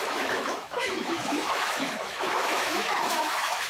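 Water splashing and sloshing in a rock cave pool as a swimmer moves through it.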